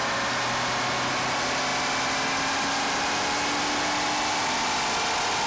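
Jeep Wrangler's 3.6-litre Pentastar V6, still on its stock intake and exhaust, running on a chassis dyno for a baseline pull, its revs climbing steadily under load. Mixed with the noise of the big off-road tyre spinning on the dyno roller.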